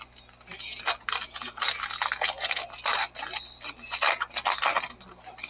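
Foil wrapper of a baseball card pack being torn open and crinkled by hand, an irregular run of crackling and rustling, loudest near the end as the cards are pulled out.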